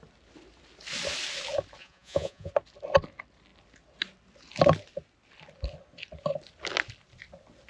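Squelching and splashing in shallow muddy water: a short splash about a second in, then an irregular run of wet smacks and squelches.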